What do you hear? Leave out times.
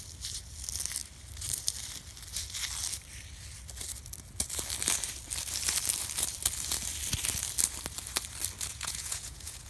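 Dry, stringy tree bark being torn and pulled off a trunk by hand.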